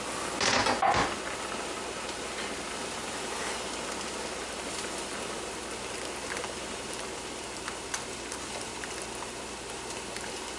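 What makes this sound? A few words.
cooking utensils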